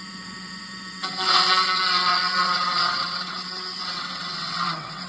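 Small handheld electric drill with a fine bit drilling a pinhole into a plastic battery shell: a low steady hum at first, then the motor's whine comes in about a second in, wavers a little while cutting and fades away near the end.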